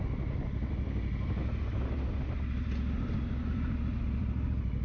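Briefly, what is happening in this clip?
Honda Africa Twin's 998 cc parallel-twin engine pulling along a rough dirt track, its pitch rising and falling with the throttle, with a few knocks from the bumps.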